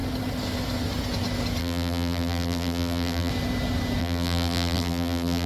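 John Deere CH570 sugarcane harvester running steadily under load as it cuts cane: a loud, even diesel-machinery drone with a constant low tone.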